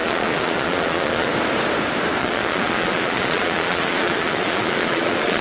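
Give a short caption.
Ocean surf: a steady, unbroken wash of small waves breaking on a beach.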